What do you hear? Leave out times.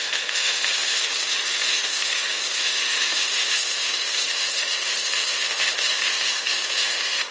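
Stick (MMA) arc welding with a 2.5 mm electrode on a Deko inverter welder set to 92 amps.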